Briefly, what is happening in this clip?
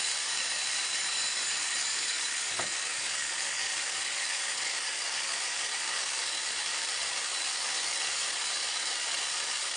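Two 12-volt cordless ratchets, a Makita CXT and a Milwaukee M12 Fuel extended, running together, their motors whining steadily as they spin nuts along threaded rod.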